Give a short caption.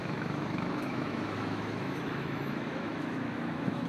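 City street traffic noise: a steady hum and rush of passing road vehicles.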